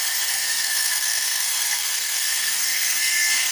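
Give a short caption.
Handheld electric circular saw running and cutting through thin wooden strips, a steady loud high whine with the noise of the blade in the wood.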